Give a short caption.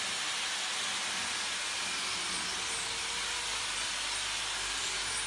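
Hammer drill boring into a concrete wall.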